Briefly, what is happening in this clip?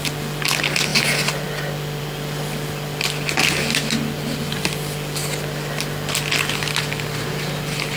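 Handfuls of stiff vinyl stickers being shuffled and spread out of a clear plastic bag, making scattered short crinkling and rustling sounds. A steady low hum from a freezer runs underneath.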